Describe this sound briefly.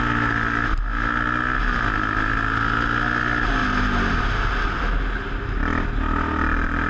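Off-road motorcycle engine running, heard close up from on board.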